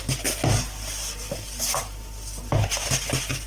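Gloved hand tossing pork strips in flour in a plastic bowl: soft rustling and squishing with a few irregular knocks of the bowl, the loudest about half a second in and near the end.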